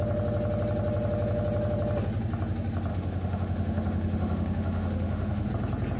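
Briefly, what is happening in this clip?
Electrolux LAC17 top-load washing machine in its spin cycle, the drum spinning fast with a load of blankets: a steady motor hum with a rapid even pulsing.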